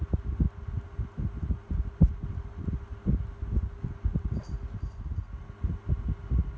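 Tronic desk fan running: its airflow makes an uneven, gusting low rumble over a faint steady hum.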